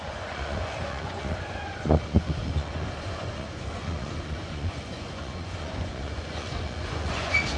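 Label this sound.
freight train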